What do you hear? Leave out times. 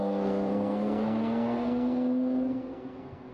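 Performance car engines revving hard as cars accelerate past, in several passes one after another.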